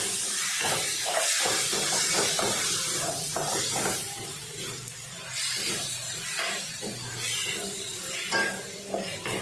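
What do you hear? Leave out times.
Raw mutton pieces sizzling in hot oil with onions and tomatoes in a stainless steel kadai, stirred with a wooden spatula that scrapes against the pan in irregular strokes.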